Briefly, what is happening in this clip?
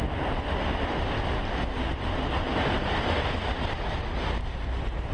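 Autorack freight cars rolling past on the rails: a steady rumble of wheels, with a few sharp clicks.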